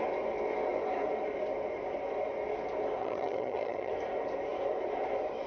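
Recording of a skateboard rolling by, played back: a steady rolling rumble of the wheels on pavement.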